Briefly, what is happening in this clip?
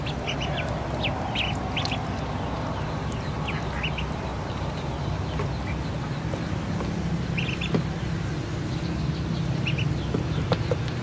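A brood of ducklings peeping, many short high calls overlapping and scattered throughout, over a steady low hum.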